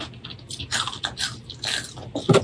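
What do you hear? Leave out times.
Close-miked chewing and mouth sounds of someone eating rice and greens by hand: a dense, irregular run of wet clicks and smacks.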